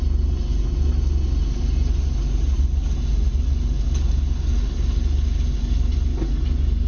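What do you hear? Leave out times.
Car engine idling steadily, heard from inside the parked car's cabin as a loud low rumble.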